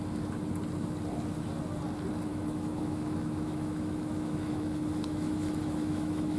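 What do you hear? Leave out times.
An engine running steadily, a low drone with a constant hum that neither rises nor falls.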